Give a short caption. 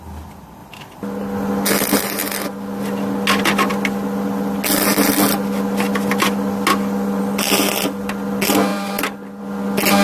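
Steel rods clinking and knocking as they are handled on a sheet-metal table.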